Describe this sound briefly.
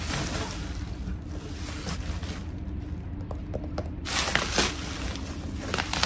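Hands opening a taped cardboard parcel and handling its packaging.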